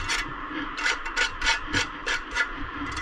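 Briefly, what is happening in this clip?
A hand tool rubbing and scraping over brick and mortar in quick rasping strokes.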